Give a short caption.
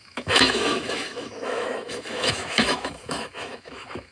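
Hands handling cardstock cards on a glass craft mat: a few sharp taps and clicks.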